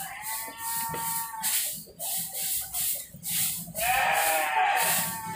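Two long bleats from a farm animal, each a second or more. The second starts about four seconds in with a rising pitch.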